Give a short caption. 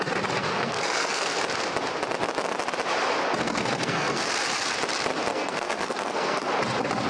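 Professional aerial fireworks display: an unbroken barrage of shells bursting.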